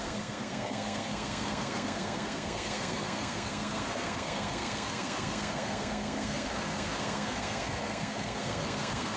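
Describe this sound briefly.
Small waves breaking and washing up a sandy shore, with gusts of wind on the microphone.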